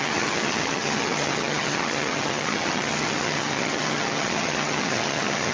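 Steady rushing of a mountain stream flowing over rocks in the canyon below.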